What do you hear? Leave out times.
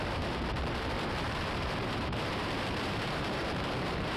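Continental 4A032 four-cylinder air-cooled opposed engine running steadily at speed, driving a mini airboat's propeller. The propeller's blast buffets the microphone with wind noise that largely covers the engine.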